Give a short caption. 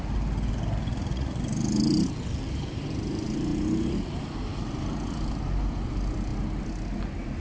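Street traffic: a steady low rumble of cars and a motor scooter passing.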